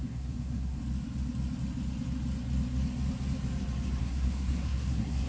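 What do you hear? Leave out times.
Chevrolet S10's swapped-in 5.3-litre LS V8 running at a steady idle, a loud low exhaust rumble.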